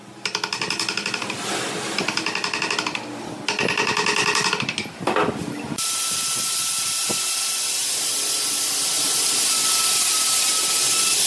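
A chisel driven into wood in three quick bursts of rapid, even strokes, about ten a second, the last the loudest, then a single knock. After that a steady hiss takes over.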